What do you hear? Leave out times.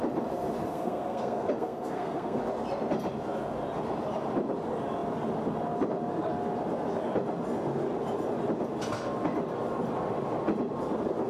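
KiHa 110 diesel railcar running steadily along the line, heard from the front of the train: the engine's drone with the wheels clicking over rail joints, and a faint whine now and then.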